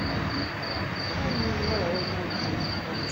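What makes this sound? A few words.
cricket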